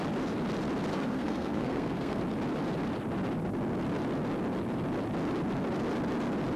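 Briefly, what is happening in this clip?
Steady, loud wind buffeting the microphone on a fog- and drizzle-covered mountain top.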